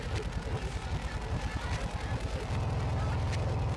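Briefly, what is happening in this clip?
Loud, dense soundtrack played in reverse: heavy pulsing bass under voice-like sounds that cannot be made out as words.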